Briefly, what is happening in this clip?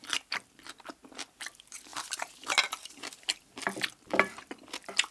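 Close-miked chewing and wet mouth sounds of someone eating jjajang rice and side dishes, with occasional crunching, coming in irregular clusters of short smacks.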